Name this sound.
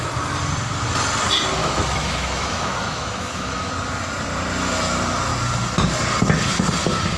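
traffic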